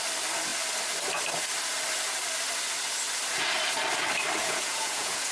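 Steady hiss of background noise, with a brief scratchy rustle about three and a half seconds in.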